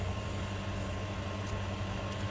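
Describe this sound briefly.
A steady low hum with a few faint, scattered clicks from a small screwdriver working the screws on a graphics card's heatsink bracket.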